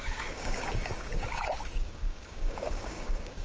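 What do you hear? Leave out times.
Hooked white bream splashing at the water's surface a few times as it is reeled in to the bank.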